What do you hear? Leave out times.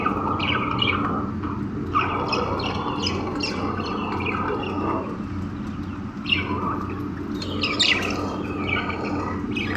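Budgerigars chirping and chattering in short high notes.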